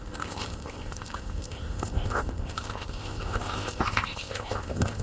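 Boat paddle moving through the water with water dripping off it, while birds in the reeds give short, scattered calls.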